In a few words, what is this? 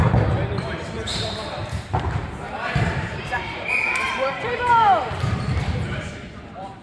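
ball bounce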